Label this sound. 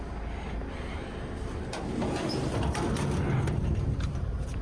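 truck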